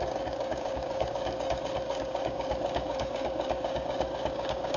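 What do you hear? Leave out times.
Brother domestic sewing machine stitching steadily at an even, fast rate while free-motion quilting, the fabric guided by hand under a spring-loaded free-motion foot.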